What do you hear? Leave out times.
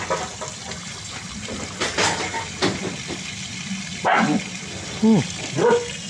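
Backwash water from a sand filter gushing out of a hose onto the ground in a steady rush, as the filter is flushed until the water runs clearer.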